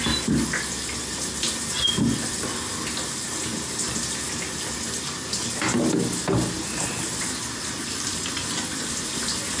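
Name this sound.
shower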